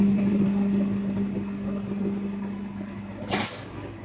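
3D fence panel bending machine running with a steady hum that slowly fades, then a short hiss about three seconds in as the hum stops.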